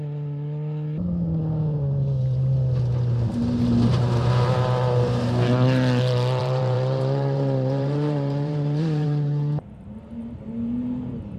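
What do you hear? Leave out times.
Rally cars on a dirt stage passing one after another, their engines revving up and falling back through gear changes.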